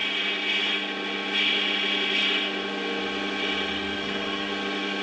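Warco WM180 mini lathe running steadily with a constant whine, while the cutting tool takes a turning pass along an aluminium shaft. The cutting hiss swells and eases a few times.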